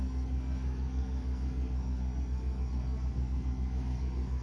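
A large engine idling steadily: a deep rumble with a fast, even throb and a faint steady hum above it.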